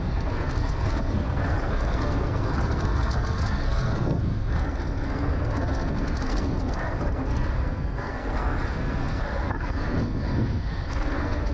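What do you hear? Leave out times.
Downhill mountain bike rolling fast over a dry dirt and gravel trail, heard from a camera on the bike: a continuous rumble and rattle of knobby tyres on loose ground and the bike shaking over bumps.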